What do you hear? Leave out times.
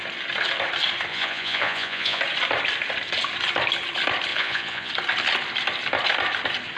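A spoon stirring a thin liquid of milk, water, oil, sugar and yeast in a plastic bowl: a continuous swishing of the liquid with many quick scrapes and ticks of the spoon against the bowl.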